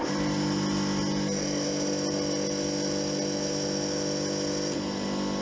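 Electric-motor-driven hydraulic pump of a forklift lift trainer starting up and running with a steady, loud hum, supplying oil through the directional control valve to extend the lift cylinder. The hum starts about a third of half a second in, and its tone shifts slightly twice.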